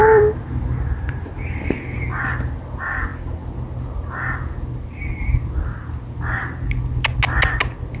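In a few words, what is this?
cat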